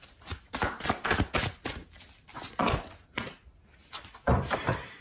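Tarot cards being shuffled and handled: a run of quick, irregular snaps and riffles of card stock, with a short pause about three seconds in before the handling picks up again.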